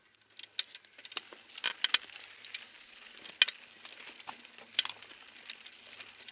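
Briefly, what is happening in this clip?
Mountain bike rolling over a rocky dirt trail: scattered clicks and rattles from the bike and tyres on loose stones.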